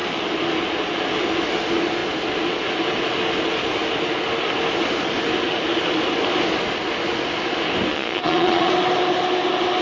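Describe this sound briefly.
Mountain bike rolling quickly on asphalt: a steady drone of knobby tyres humming on the road, mixed with wind on the microphone.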